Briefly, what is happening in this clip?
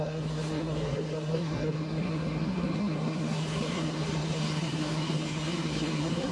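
Circular sawmill's engine running at a steady, loud drone, driving the large circular saw blade.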